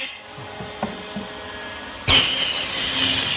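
Ultrasonic cell disruptor's probe sonicating liquid in a glass beaker, pulsing on and off on a 2-second-on, 2-second-off setting. A high-pitched hiss with whistling tones stops after under a second. After a two-second pause it starts again sharply and runs on.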